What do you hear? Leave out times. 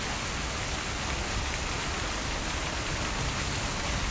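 Fountain water splashing and falling steadily: an even, unbroken rushing hiss.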